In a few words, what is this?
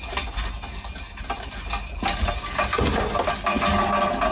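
metal parts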